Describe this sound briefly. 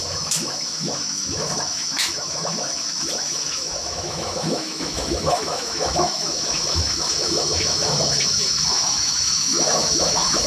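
A steady high-pitched chorus of insects trilling throughout.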